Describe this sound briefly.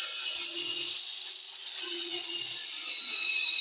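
Electric angle grinder with a wire brush switched on.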